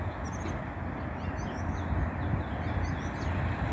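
Small birds chirping, with many short high calls scattered throughout, over a steady low rumble.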